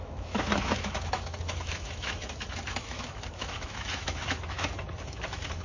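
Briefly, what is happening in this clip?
A hand tool scraping and tapping through wet concrete and stones, in an irregular run of scrapes and small clicks.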